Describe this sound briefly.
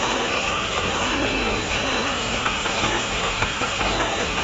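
Steady hiss of bottling-line machinery running on a factory floor, with a few faint clicks.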